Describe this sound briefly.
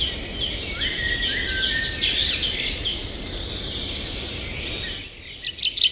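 Birds chirping and calling.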